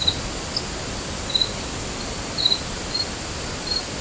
Recording near where the Council Bluff Trail crosses a shut-in tributary of the Black River
Missouri, United States of America, 8 November